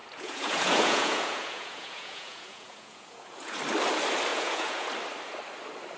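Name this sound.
ocean waves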